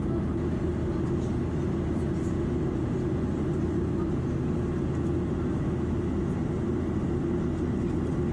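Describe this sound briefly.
Boeing 737-800 in flight, heard from inside the passenger cabin: the steady drone of its CFM56-7B turbofans and the rushing air, even and unchanging.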